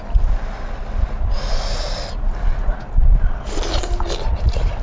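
Close-miked eating sounds: hands working rice and pork on a wooden plate, then a bite of pork being taken and chewed. Soft low bumps run through it, with brief hissing sounds about two and four seconds in.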